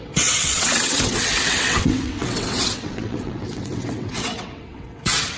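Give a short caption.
Automatic cut-to-length machine for narrow sanding belts running two cutting cycles on abrasive cloth.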